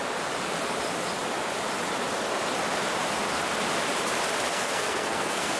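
River rapids rushing steadily over boulders, a little louder from about two and a half seconds in.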